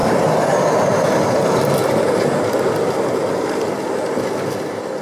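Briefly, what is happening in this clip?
Hurricane-force wind heard from inside a moored boat's cabin.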